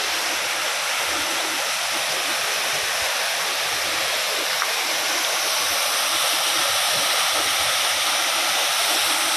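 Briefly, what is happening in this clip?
Small waterfall: a thin stream of water falling down a rock face onto rock and into a pool, making a steady rush of splashing water.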